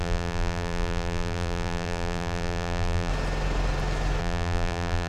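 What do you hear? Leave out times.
A steady low hum over constant background noise, with no distinct knocks or clicks.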